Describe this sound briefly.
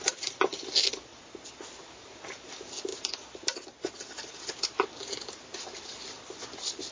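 Knife blade scraping, prying and tearing at the cardboard of an eyeshadow palette to lift out the metal eyeshadow pans, with irregular sharp clicks and scratches throughout and no steady rhythm.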